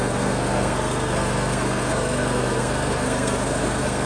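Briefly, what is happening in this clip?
John Deere X320 riding lawn tractor's engine running steadily at a constant speed, heard from the driver's seat.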